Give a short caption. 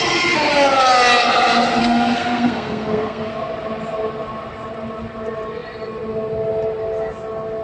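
Formula 1 cars' V6 turbo-hybrid engines.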